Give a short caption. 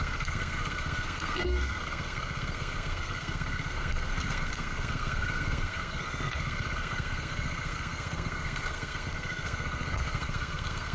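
BMW F650GS motorcycle engine running steadily while the bike rides slowly over a rough, rocky trail. A few sharp knocks and clatters come from the bike hitting rocks.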